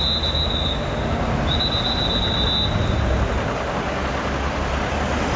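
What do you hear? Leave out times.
Road traffic: a low engine rumble and tyre noise from passing cars.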